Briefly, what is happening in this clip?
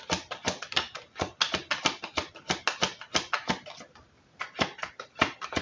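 A deck of oracle cards being shuffled by hand: a fast, continuous run of light card clicks and flicks.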